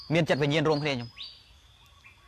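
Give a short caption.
Small birds chirping faintly in the background.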